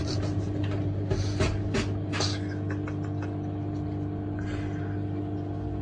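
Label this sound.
washing machine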